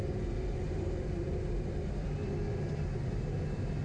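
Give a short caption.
Caterpillar 973C track loader's diesel engine running steadily under load while the machine pushes dirt, heard from inside the cab.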